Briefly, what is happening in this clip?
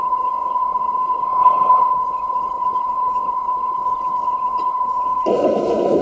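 A CB radio receiver's speaker playing a steady test tone under hiss.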